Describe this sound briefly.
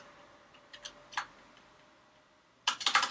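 Computer keyboard being typed on slowly: single keystrokes and short runs of clicks, with pauses between them.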